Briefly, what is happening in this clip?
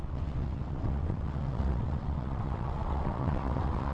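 Steady road and wind noise of a car driving on a paved highway, heard from inside the cabin as a low rumble.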